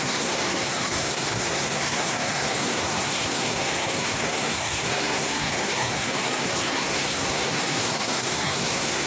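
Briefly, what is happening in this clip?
Shallow stream water rushing steadily over rocks and rubble across a road.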